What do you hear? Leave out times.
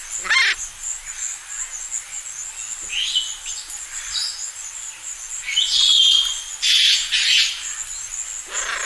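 Parrots and macaws giving harsh squawks and screeches, one call after another.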